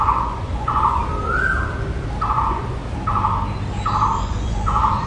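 Yellow Labrador retriever whining while held on a sit-stay before its food: about seven short, high whines, roughly one a second, that stop near the end.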